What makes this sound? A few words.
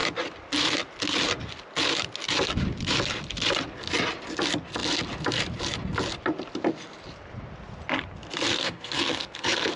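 knife chopping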